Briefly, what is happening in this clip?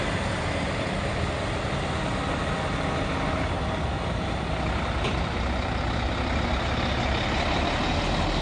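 Heavy diesel lorry engine running steadily.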